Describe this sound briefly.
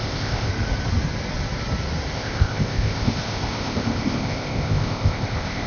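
Wind rumbling steadily on the microphone over an even haze of beach ambience with light surf.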